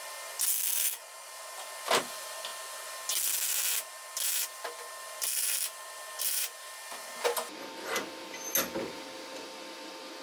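MIG welder laying short tack welds: five bursts of arc crackle, each under a second, then a few sharp metallic clicks.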